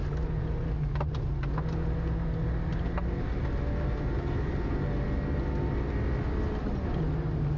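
VAZ 2105 rally car's inline-four engine running hard on a gravel stage. Its note drops about three seconds in and picks up again near the end, over steady road noise and a few sharp clicks of gravel hitting the car.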